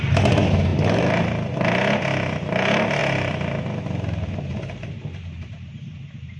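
A vehicle engine revs in a few short blips about a second apart, the first the loudest, then dies away, over a steady low hum.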